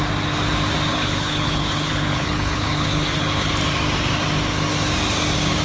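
Steady low mechanical hum with a faint hiss, unchanging throughout; no bird calls stand out.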